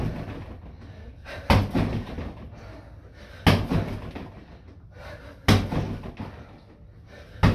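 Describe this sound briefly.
Kicks landing on a free-standing BOB body-opponent dummy.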